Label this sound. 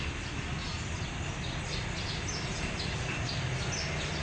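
diesel locomotive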